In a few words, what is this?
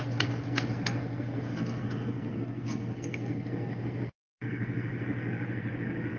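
push rod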